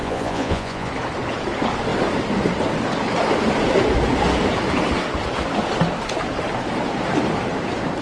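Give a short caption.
Sea water sloshing and splashing around a sea kayak's hull and against rocks, rising and falling in slow surges, with wind noise on the microphone.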